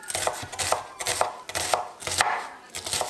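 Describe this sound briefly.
Füri santoku knife chopping red onion on a wooden cutting board: a quick, uneven run of blade strokes knocking against the wood.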